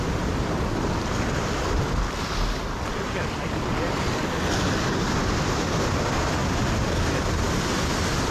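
Ocean waves surging and washing against a rock ledge in a continuous rush of whitewater. The wash grows louder about four and a half seconds in as a bigger wave breaks over the rocks.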